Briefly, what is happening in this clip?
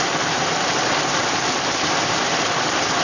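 Heavy rain from a storm cell falling steadily, a dense even hiss of drops striking the ground and puddles.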